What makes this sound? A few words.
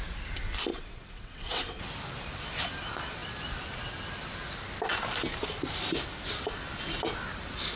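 knife chopping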